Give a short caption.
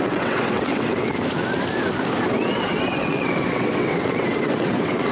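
Roller coaster train rattling and rumbling along a wooden track at speed.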